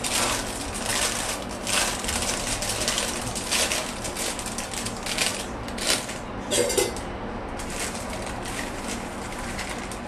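Aluminium pot of water heating on a gas burner, giving off irregular soft crackles and hisses about once a second as the water warms. A brief squeak comes about two-thirds of the way through.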